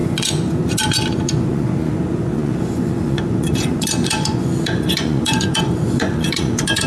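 Sharp metallic clicks and clinks from a hand-operated RivNut installation tool and the wrench turning it, as a RivNut is squeezed into place in aluminium sheet. A scattered run of clicks near the start, then a busier run from about three and a half seconds in, over a steady low hum, all cutting off just before the end.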